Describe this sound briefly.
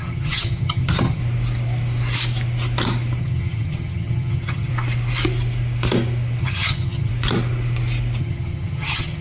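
Lord of the Rings trading cards being flipped through one at a time by hand.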